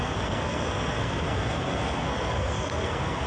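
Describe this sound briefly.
Road traffic: car engines idling and moving slowly in a queue alongside a tram, a steady rumble.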